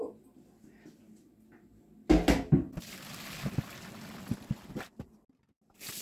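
A metal pot knocks and clanks a few times about two seconds in, then liquid pours steadily into a sink for about two seconds, with another short rush of water near the end: the hot turmeric dye bath being drained out.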